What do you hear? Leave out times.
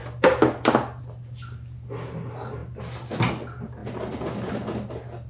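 Scattered clicks and knocks of objects being handled off to the side, a few of them sharp.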